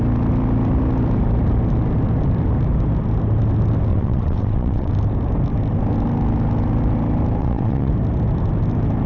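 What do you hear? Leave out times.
Harley-Davidson V-twin engine running under way, with wind rushing over the microphone.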